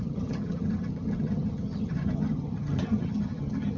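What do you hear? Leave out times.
A TER regional train running, heard from inside the carriage: a steady rumble with a low hum that grows a little louder, and a few sharp clicks.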